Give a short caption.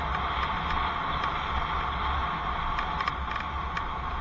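Wind buffeting a helmet-mounted camera's microphone on a moving bicycle: a steady, heavy rumble with an even rushing noise over it and a few faint ticks.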